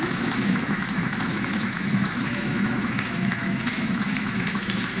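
Audience applause mixed with crowd murmur.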